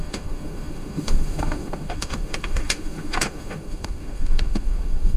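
Irregular small clicks and ticks of a screwdriver and metal parts being handled while screws are driven into the Lewmar control unit's mounting, over a low rumble.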